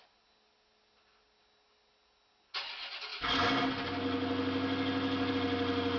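Dodge Challenger R/T's 5.7-litre HEMI V8 being started: the starter cranks briefly nearly three seconds in, the engine catches with a loud flare of revs, then settles into a steady idle through the exhaust.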